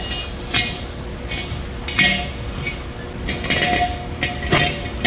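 Large glazed earthenware jar being handled and turned on a concrete floor: a few light ceramic knocks and scrapes, the sharpest about two seconds in, some with a short ring.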